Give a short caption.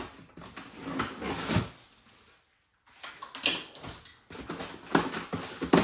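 Cardboard box being opened by hand, its flaps pulled and rubbed: irregular scrapes and rustles.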